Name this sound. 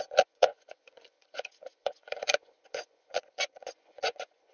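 impact driver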